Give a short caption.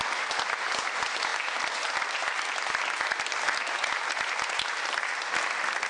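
A crowd of guests applauding, many hands clapping steadily.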